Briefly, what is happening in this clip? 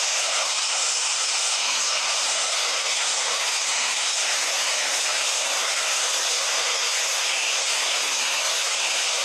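Diesel engine of a John Deere light pro stock pulling tractor running flat out under full load as it drags the sled, a loud, steady, unbroken din.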